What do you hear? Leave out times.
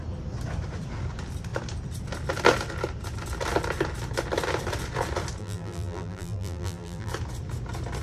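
A bonsai root ball being teased out by hand.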